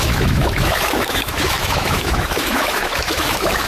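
Small waves lapping and trickling on choppy open water, with wind rumbling on the microphone.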